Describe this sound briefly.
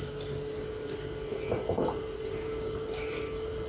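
A steady faint hum.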